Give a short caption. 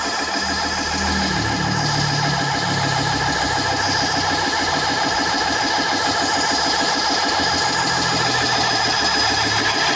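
GX CS2 electric high-pressure air (HPA) pump running steadily, a rapid even mechanical pulse with a thin high whine, as it compresses air into a .177 PCP air rifle's reservoir toward 2500 psi.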